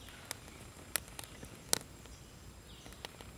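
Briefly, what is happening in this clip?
Hands at work preparing food on a bamboo mat.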